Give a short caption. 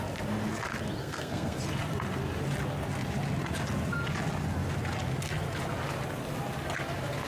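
Indistinct murmur of a gathered crowd.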